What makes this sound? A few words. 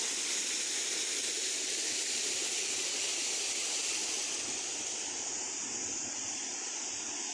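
waterfall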